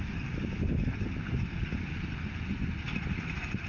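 Scania G480 6x6 truck's straight-six diesel engine pulling a loaded lowboy trailer through a shallow river: a steady low rumble, with water rushing and splashing around the wheels.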